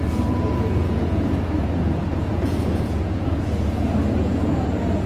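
Steady low hum and rumble of a hall's room noise, with faint voices in the background.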